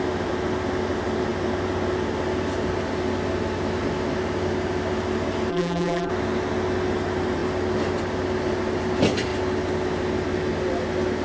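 Steady hum and drone of an AIZU Mount Express diesel railcar standing still with its engine and onboard equipment idling, heard from the driver's cab, with a constant whine over it. A single sharp click about nine seconds in.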